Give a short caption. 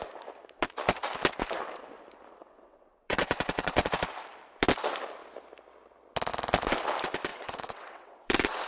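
Firefight: machine guns firing burst after burst, mixed with rifle shots, some close and some distant. Each burst of rapid shots trails off in an echo before the next begins, with only brief lulls.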